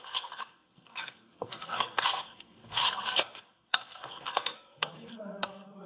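Metal spoon stirring and scraping through mashed boiled pumpkin sauce in a large metal bowl, with irregular clinks of spoon against bowl.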